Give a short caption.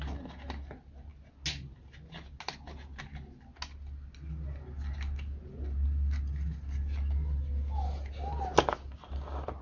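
Light clicks and taps of thin laser-cut plywood model parts being handled and pressed together by hand, a few sharper snaps among them, over a steady low hum.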